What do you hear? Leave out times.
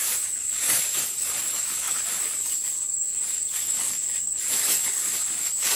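A steady, high-pitched drone of insects.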